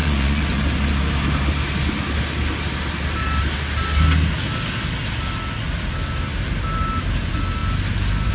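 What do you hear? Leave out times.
Diesel dump truck engines running as the trucks tip their raised beds to unload dirt.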